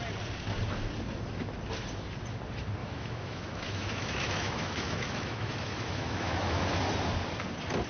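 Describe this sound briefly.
Parking-lot traffic ambience: a steady wash of road and vehicle noise.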